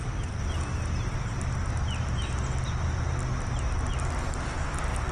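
Outdoor ambience: insects droning steadily, with short, high, falling chirps repeating every second or so, over a low rumble.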